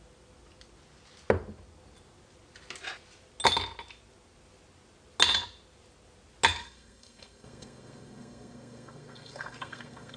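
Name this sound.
glass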